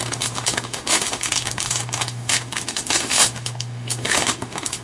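A clear plastic bag of popcorn crinkling irregularly as it is handled and opened by hand.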